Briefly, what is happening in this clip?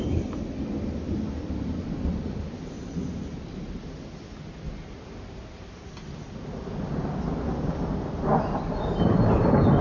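Rolling thunder.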